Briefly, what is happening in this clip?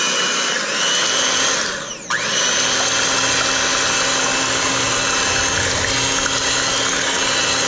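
Electric hand mixer running steadily, its wire beaters churning a thin batter of eggs, milk and corn kernels in a plastic bowl.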